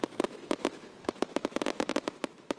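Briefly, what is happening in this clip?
Fireworks display: aerial shells bursting with a dense, continuous crackle.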